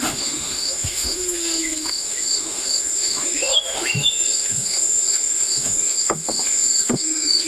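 Insects calling steadily from the riverbank vegetation: a continuous high drone with a pulsing chirp beneath it, about three pulses a second. A few sharp knocks and taps come from the barramundi being handled on the wooden planks of the canoe.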